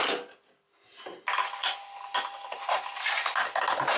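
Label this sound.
metal parts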